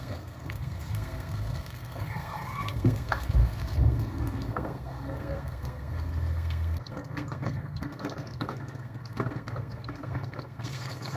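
Lumpia spring rolls deep-frying in hot oil in a pan, the oil sizzling with a dense, steady crackle.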